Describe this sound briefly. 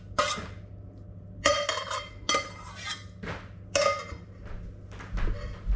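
Sweet and sour sauce being poured from a saucepan over pork in a metal roasting tray.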